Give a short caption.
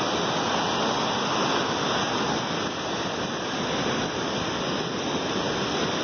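Ocean surf breaking and washing against the rocks of a stone jetty: a steady, unbroken rush of water noise.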